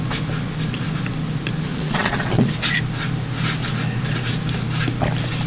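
Graphite pencil scratching lightly on drawing paper over a steady low hum, with one soft knock about two and a half seconds in.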